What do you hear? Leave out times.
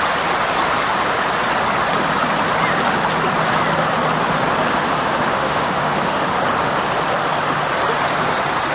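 River current flowing, a faint steady wash of moving water.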